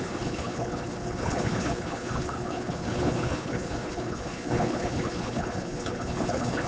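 Reef aquarium's circulating water: a steady trickling and splashing of pump-driven flow, over a steady hum from the running pumps.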